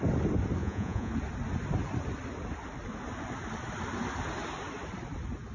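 Ocean surf washing on a beach, with wind buffeting the microphone. The wash swells about three and a half seconds in and eases off near the end.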